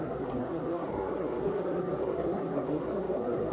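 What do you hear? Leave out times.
Jet engine noise from a six-ship formation of MiG-29 fighters in flight.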